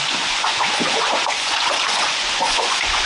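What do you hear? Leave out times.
Bamboo poles of a floating raft knocking and rubbing together, with the rustle of bamboo lashing strips being pulled and tied around a crosspiece.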